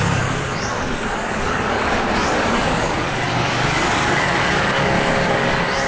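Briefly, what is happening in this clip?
Street ambience: motor vehicles passing.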